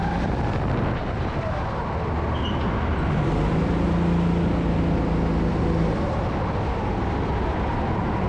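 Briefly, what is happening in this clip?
Go-kart engine running hard during a race, its note rising and falling continuously as the kart accelerates and slows through the corners.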